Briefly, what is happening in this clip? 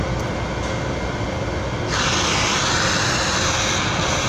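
Oxy-acetylene torch hissing.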